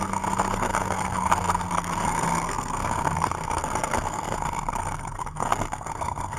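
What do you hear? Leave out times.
Citroën Saxo VTS's four-cylinder engine heard from inside the cabin under hard driving, with tyre and road noise.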